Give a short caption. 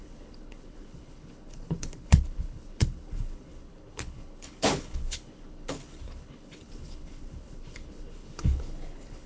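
Trading cards and foil packs being handled and set down on a table.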